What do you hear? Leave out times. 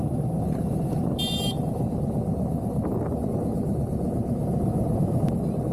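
Yamaha Bolt's air-cooled V-twin running at low road speed, heard as a steady low rumble through a helmet-mounted microphone.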